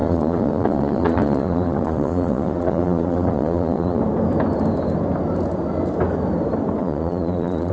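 Distant fireworks going off continuously across the city, merging into a steady dense rumble with scattered sharp cracks and faint, high, falling whistles.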